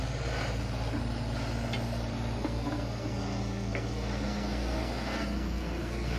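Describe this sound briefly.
Brazing torch flame hissing steadily as it heats the copper pipe joints on a split air-conditioner's compressor, over a steady low droning hum.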